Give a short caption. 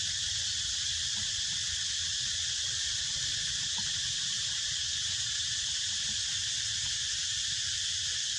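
Loud, unbroken chorus of insects: a dense, even high buzz that holds steady throughout.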